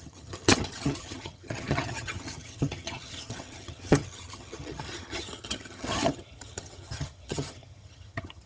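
Small cardboard shipping box handled and opened by hand: scattered taps, scrapes and rustles of cardboard, with one sharp click about three and a half seconds in. Near the end, hard plastic graded-card slabs click against each other as a stack is lifted out.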